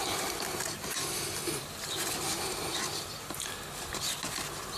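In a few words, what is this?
birds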